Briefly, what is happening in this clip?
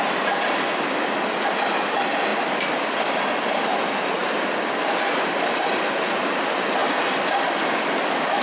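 Freight cars of a Union Pacific manifest train rolling past, wheels clacking rhythmically over the rail joints.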